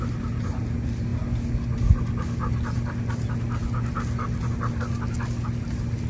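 A dog panting quickly and rhythmically, about three to four breaths a second, over a steady low hum.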